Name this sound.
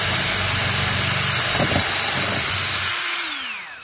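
power drill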